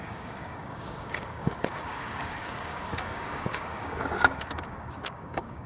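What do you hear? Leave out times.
Stunt scooter wheels rolling on rough asphalt, a steady rolling noise with rattling and sharp clacks of the deck and wheels.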